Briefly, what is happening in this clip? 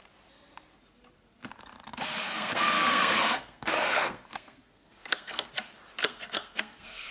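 Festool cordless drill-driver driving screws through Blum Movento front clips into a drawer box.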